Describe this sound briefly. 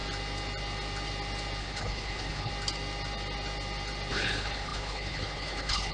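Steady electrical mains hum, with a few soft rustles and two sharp light clicks from the small screws and plastic parts of a model aircraft being handled.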